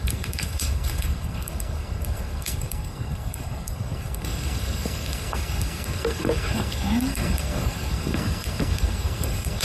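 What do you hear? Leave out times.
Small fire of birch bark and twigs crackling in a portable fire grill.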